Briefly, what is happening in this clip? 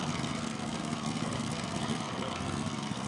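Quarter-scale model Bentley BR2 nine-cylinder rotary aero engine running steadily in a model airplane on the ground, with its propeller turning.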